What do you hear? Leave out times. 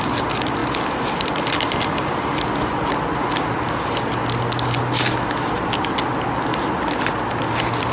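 Thin takeaway food bag crinkling and rustling as it is opened and handled, in many short crackles.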